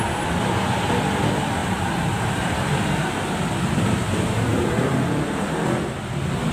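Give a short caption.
Vehicle engine running with road and traffic noise, heard from a moving vehicle.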